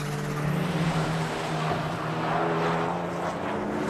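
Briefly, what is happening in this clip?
Track cars' exhausts as they run one after another through a corner, the engine notes dropping off and rising again, with more than one car heard at once at times.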